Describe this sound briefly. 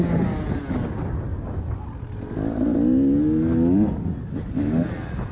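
Enduro dirt bike's engine heard from the rider's helmet, revving hard and falling off over and over as it is ridden through a muddy race track, the pitch sweeping up and down repeatedly.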